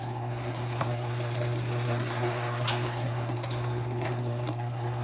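Chain-drive garage door opener running as it closes the door: a steady motor hum with a few light clicks from the chain and trolley, stopping abruptly near the end as the door reaches closed. The freshly re-tensioned chain runs without slack but dry, which the owner says badly needs lubrication.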